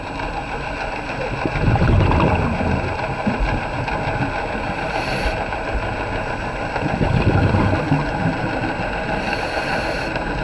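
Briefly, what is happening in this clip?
Underwater sound of a scuba diver breathing through a regulator: exhaled bubbles rumble out several times, with short hisses between, over a steady mechanical hum.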